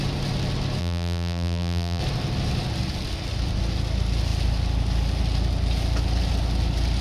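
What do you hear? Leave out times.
Semi-truck diesel engine and road noise, heard steadily from inside the cab while driving.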